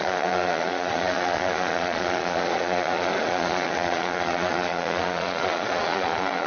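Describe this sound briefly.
Motorcycle engine running steadily at an even pitch as the bike rides round the wooden wall of a well-of-death drum.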